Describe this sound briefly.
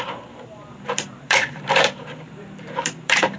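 Tech Deck fingerboard rolling and clattering on a curved ramp: short bursts of small wheels rolling.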